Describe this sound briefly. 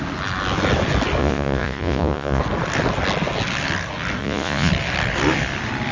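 Pack of motocross bikes racing, many engines blending into a steady drone with revs rising and falling.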